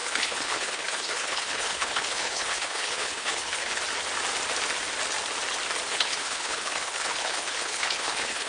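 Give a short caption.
Rain soundtrack: steady rainfall on a surface.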